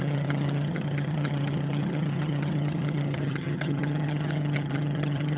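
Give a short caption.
Steady drone of a motor vehicle engine running at an even speed, with a scatter of faint clicks over it.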